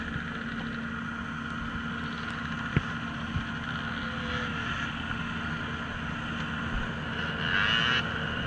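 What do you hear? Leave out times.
Ambulance idling.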